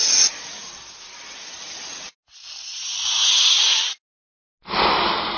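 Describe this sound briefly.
Hissing noise in three separate stretches, each cut off abruptly into dead silence; the last starts sharply and fades away.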